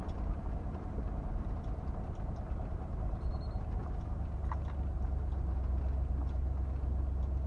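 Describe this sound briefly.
1977 Jeep Cherokee running slowly along a rough dirt track, heard from inside the cab: a steady low engine and drivetrain rumble with scattered clicks and knocks.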